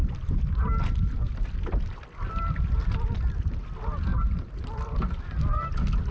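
Geese honking over and over, in short calls, over a steady low rumble.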